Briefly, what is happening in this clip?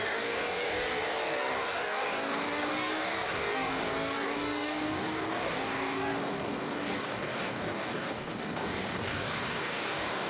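KTM 1290 Super Duke GT's V-twin engine accelerating hard through the gears, its pitch climbing and dropping back at each upshift.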